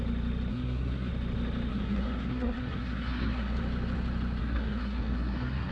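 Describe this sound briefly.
Off-road 4x4 truck's engine running steadily at low revs while the driver tries to drive with a drivetrain fault, which the crew puts down to a broken rear half shaft.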